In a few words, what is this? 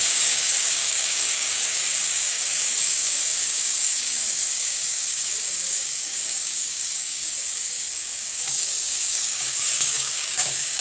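frying food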